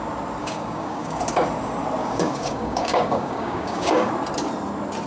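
Metal clinks as a brake caliper and its hanging wire are handled: four sharp clinks with a short ring, a second or less apart.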